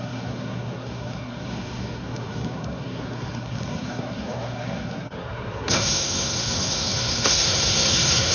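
Raw New York strip steaks sizzling in a hot, oiled frying pan: a loud, even hiss that starts about six seconds in, grows louder a moment later and cuts off suddenly. Before it, only faint background noise.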